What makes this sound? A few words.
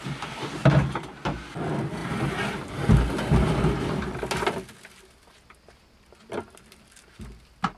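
kayak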